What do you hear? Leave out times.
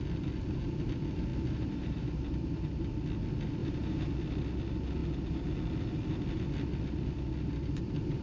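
Boeing 757-200 jet engines heard from inside the passenger cabin during the climb after take-off: a loud, steady low rumble with a thin, steady whine held above it.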